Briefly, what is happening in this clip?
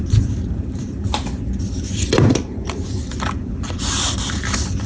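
Scissors cutting paper from a magazine page.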